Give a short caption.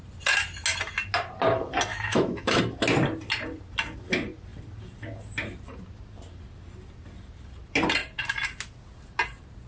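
Metal clicking and clinking as a mower's electric PTO clutch is worked onto the engine crankshaft, its key and pin being lined up. The clicks come in irregular clusters.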